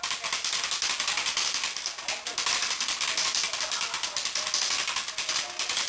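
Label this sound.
dog claws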